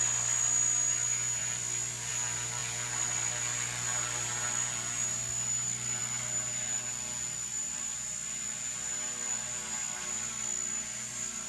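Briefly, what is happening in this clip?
Radio-controlled model helicopter hovering.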